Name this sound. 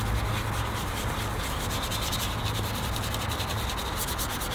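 scrubbing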